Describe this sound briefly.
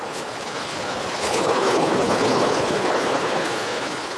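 Sea waves breaking on a beach.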